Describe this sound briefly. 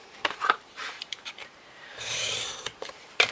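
Snap-off craft knife scoring through grey chipboard along a metal ruler. Short scratchy strokes.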